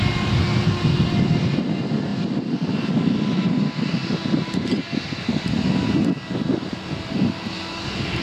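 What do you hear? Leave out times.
Claas Jaguar 970 forage harvester working under load chopping rye, its engine drone mixed with the John Deere tractor running alongside with the trailer.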